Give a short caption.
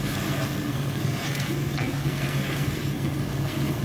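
Grated carrots, chicken pieces and onion frying with a gentle sizzle while a plastic spatula stirs and turns them in a non-stick pan.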